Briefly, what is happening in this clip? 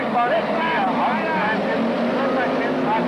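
Several stock-car engines racing on a dirt track, revving up and down, their notes overlapping in many rising and falling pitches.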